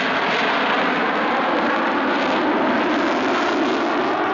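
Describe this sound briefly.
Eurofighter Typhoon's twin EJ200 turbofan engines running at high power with afterburners lit through a display turn, giving a loud, steady jet noise.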